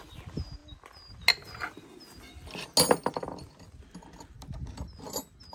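Irregular clicks and knocks of hand work with tools, the loudest about one and a half seconds in, near three seconds and near the end.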